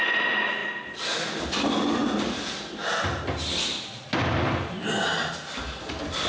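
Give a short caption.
A series of dull thumps and knocks at uneven intervals.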